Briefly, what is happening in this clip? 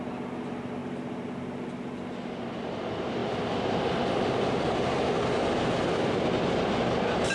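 ACL E3 passenger diesel locomotive with twin EMD 567 engines drawing nearer.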